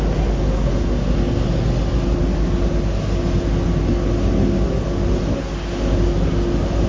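Steady mechanical drone of running machinery: a low rumble under a constant mid-pitched hum, unchanging throughout.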